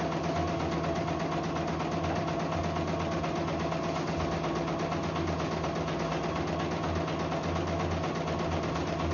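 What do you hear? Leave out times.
CNY E900 computerised embroidery machine running steadily, stitching out a test design at an even speed, smoothly and without trouble.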